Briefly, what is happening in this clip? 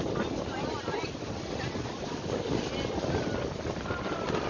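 Wind buffeting the microphone on the open deck of a moving boat, over the steady rush of water along the hull. People are talking underneath it.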